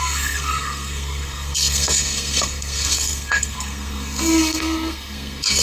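Garden trowel scooping gravel and tipping it into a tub of compost: scattered crunches and scrapes of small stones. A short low hum sounds about four and a half seconds in.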